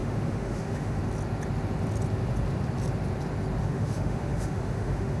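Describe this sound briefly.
Steady low background rumble with a faint steady hum, and a few faint, sharp ticks scattered through it.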